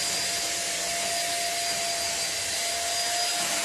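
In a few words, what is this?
vacuum cleaner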